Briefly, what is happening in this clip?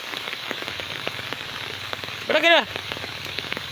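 Steady rain falling, a continuous pattering hiss made of many small drop ticks.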